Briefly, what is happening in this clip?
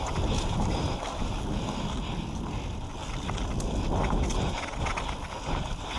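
Wind buffeting the camera's microphone over the rumble of mountain bike tyres rolling down a dirt trail, with scattered clicks and knocks from the bike.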